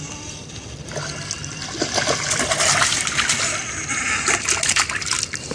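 A hooked crappie splashing at the water's surface as it is reeled toward the bank, with a run of quick splashy clicks. A brief low thump near the end is the loudest sound.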